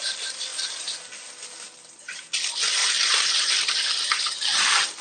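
Tissue paper rustling and crinkling as it is handled and unfolded, softer around one and a half seconds in, then louder and denser until shortly before the end.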